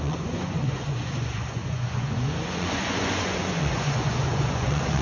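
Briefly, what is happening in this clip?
Jet ski engine running, its pitch rising and falling as the throttle is worked, and growing louder as it comes closer.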